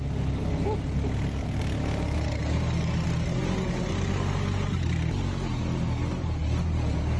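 Off-road buggy's engine running steadily during the ride, a loud, low engine drone.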